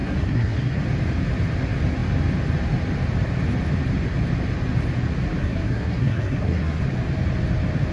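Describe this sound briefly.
Steady cabin noise inside a Boeing 787-8 airliner descending to land: a continuous low roar of engines and airflow, with faint whining tones that drift slightly in pitch.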